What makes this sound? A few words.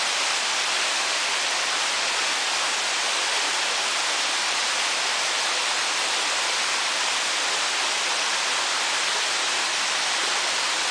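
creek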